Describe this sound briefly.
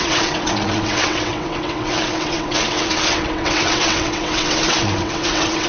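Hot air rework station blowing on a CPU to solder it down onto a phone logic board.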